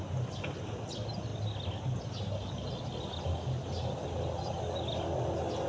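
Steady low outdoor rumble, with short high chirps of small birds scattered through it.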